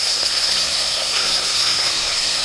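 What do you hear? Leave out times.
Onions and minced mutton sizzling steadily in hot oil in a pressure cooker pot.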